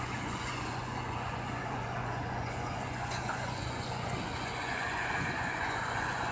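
Diesel engines of heavy road-repair machinery, an asphalt-milling machine and a wheeled loader, running steadily with an even low hum.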